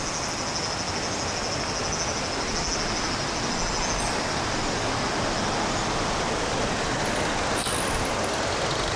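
A steady, even rushing noise with no distinct events, typical of outdoor ambience such as running water or wind.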